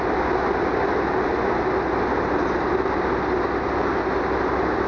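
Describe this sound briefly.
Stainless-steel passenger coaches rolling slowly past while being shunted: a steady rumble of wheels on rails.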